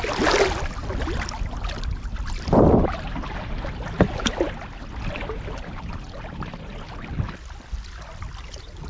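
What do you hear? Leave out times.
Water lapping and gurgling along the hull of a sea kayak as it is paddled over calm sea, with a low steady rumble underneath.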